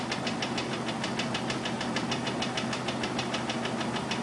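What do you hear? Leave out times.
Jeep Cherokee XJ's 4.0L straight-six idling with a steady, evenly spaced knock, the sound of a broken piston skirt.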